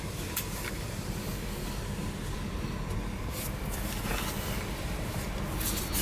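Mercedes R107 500SLC's V8 engine running steadily at low revs, a deep even rumble heard from inside the cabin, with a few sharp clicks.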